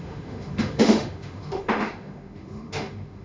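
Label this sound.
knocks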